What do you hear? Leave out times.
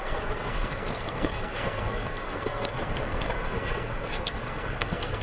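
Close-up eating sounds through a clip-on microphone: chewing, with many small sharp clicks and crackles scattered over a steady background noise.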